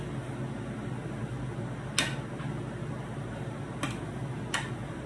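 A metal spoon clicks sharply against a bowl and a glass baking dish four times while food is scooped and mixed, the loudest click about one and a half seconds in. A steady low hum runs underneath.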